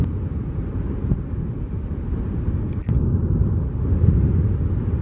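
Distant twin jet engines of an Airbus A319 Corporate Jet at climb power as it climbs away after takeoff, heard as a low, uneven rumble. A short click sounds about two and a half seconds in.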